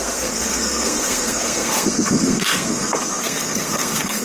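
Hands handling a phone's cardboard box and its plastic-wrapped accessories: light rustling and one sharp click about two and a half seconds in, over a steady hiss.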